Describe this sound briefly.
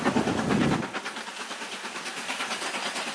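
LMS Stanier Class 5 ('Black 5') 4-6-0 steam locomotive 45379 approaching and passing close beneath with a train.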